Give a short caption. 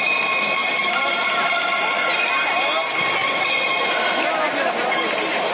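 Busy hall noise of crowd voices over steady whining tones from VEX competition robots' electric motors and gear trains as they drive. The pitch of the whine shifts a few times.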